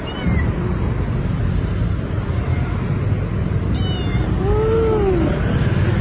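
Stray cat meowing: a short faint mew near the start, then one long meow that rises and falls about four and a half seconds in, over a steady low background rumble.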